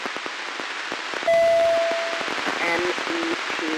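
Hissing, crackling FM radio static from a weak amateur satellite downlink signal. About one and a half seconds in, a single steady beep sounds for about a second, and a voice starts coming through near the end.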